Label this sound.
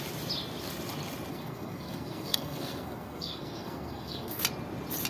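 aerosol spray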